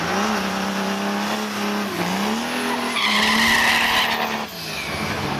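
A Mercedes W124's 3-litre OM603 turbodiesel on nitrous is held at high revs, then launches. Its note dips briefly twice and climbs again. A tyre squeal joins in about two and a half seconds in, and the engine note falls away suddenly near the end.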